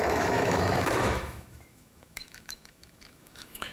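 Radio-controlled toy car's electric motor and wheels running along a tabletop, ending in a thump about a second in as the car is caught by hand and stopped. A few faint clicks follow.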